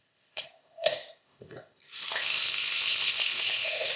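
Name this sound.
water tap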